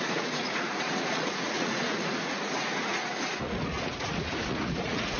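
Tsunami floodwater rushing through with debris grinding and crackling: a loud, continuous roar. The deep rumble underneath comes in about two-thirds of the way through.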